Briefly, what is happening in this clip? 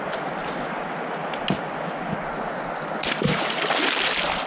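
Hooked carp splashing and sloshing the river water as it is fought to the bank and scooped into a landing net, over a steady wash of moving water. Scattered light clicks run through it.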